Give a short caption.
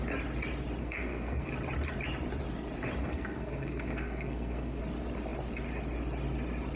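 Close mouth sounds of eating sauced chicken wings: faint wet smacking and sticky clicks scattered throughout.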